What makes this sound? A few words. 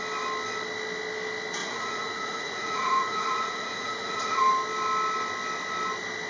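CNC mill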